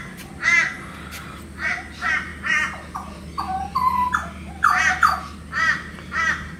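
Crows cawing: harsh calls repeated in runs of three or more, about two to three a second. Around the middle a few short, clear whistled notes from another bird come in between the caws.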